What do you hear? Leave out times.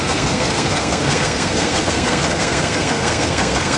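Peanut shelling machine running steadily: a continuous machine drone with a dense rattle of pods and kernels through the shelling drum and sieve.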